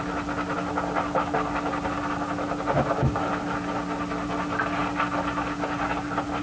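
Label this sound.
straight razor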